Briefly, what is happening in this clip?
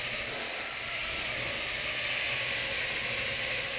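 Corded electric drill with a hole saw cutting a hole up through the ceiling.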